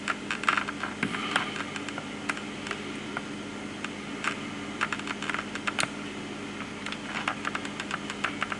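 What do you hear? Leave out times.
Computer keyboard typing: faint, irregular key clicks in quick runs over a steady low hum.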